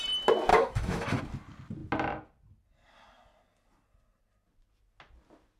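A bowl and an armful of breakfast things dropped, clattering onto a kitchen floor: a burst of knocks and clinks lasting about two seconds, with a brief ringing note near the start. A faint rustle and a small knock follow.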